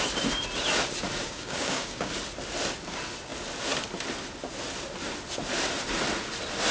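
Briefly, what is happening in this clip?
Feet in socks shuffling and stepping on a shower stall base, pressing it down into its fresh mortar bed: soft, irregular scuffs and taps.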